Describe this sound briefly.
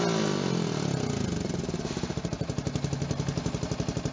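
Yamaha R15's single-cylinder four-stroke engine through a Sakura aftermarket muffler, free-revved at a standstill.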